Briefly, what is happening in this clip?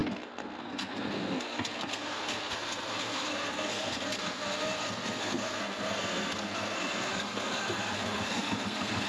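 Electric drain snake running, its motor and spinning cable working through a kitchen drain line clogged with grease.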